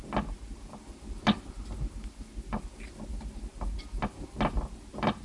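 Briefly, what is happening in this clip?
Irregular light clicks and taps of harvest mice scrambling about their cage, in and around a plastic exercise wheel and on branches.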